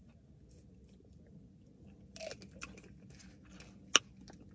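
Close-up mouth sounds of drinking and chewing over a steady low hum in a car cabin, with small wet clicks and one sharp click about four seconds in.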